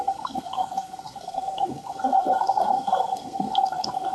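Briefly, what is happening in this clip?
Underwater sound through a submerged camera: muffled water movement and scattered faint clicks and crackles, under a steady high-pitched hum.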